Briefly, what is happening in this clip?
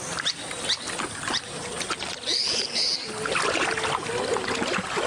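Giant otters eating fish in the water.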